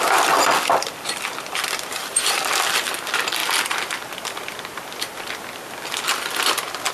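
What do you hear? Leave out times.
Handling noises with the lathe stopped: crinkling and rustling with two sharp clicks.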